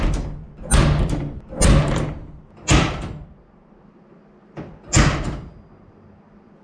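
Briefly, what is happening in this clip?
Center punch snapping into an aluminium spar cap strip, marking rivet hole locations for pilot drilling.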